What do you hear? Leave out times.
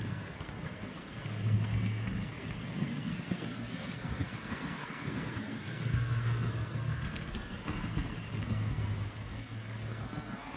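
Model railway train running along the track, heard from a camera riding on it: a steady rolling rumble and rattle of wheels on rail, with a low hum that comes and goes.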